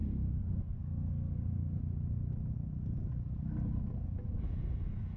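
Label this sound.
vehicle engine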